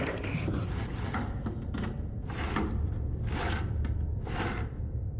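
A man dragging himself through a narrow ventilation duct, making short rasping scrapes about once a second over a low steady rumble.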